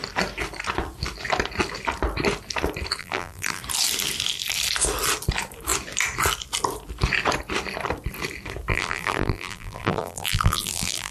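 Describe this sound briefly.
Close-miked eating of glazed Kyochon Honey Combo fried chicken: crisp crunching bites and chewing, with louder bursts of crackly crunching a few times.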